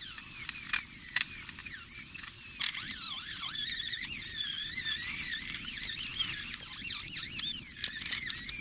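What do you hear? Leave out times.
Rotary tool with a steel wire bit whining as it cleans the steel output flanges of a BMW E30 limited-slip differential, its pitch wavering under load.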